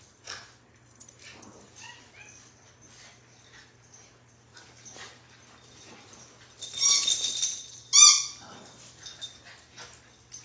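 Small dogs playing with a plush squeaky toy. A loud squeak runs for about a second from around seven seconds in, and a short sharp squeak follows about a second later. Faint rustles and paw taps fill the gaps.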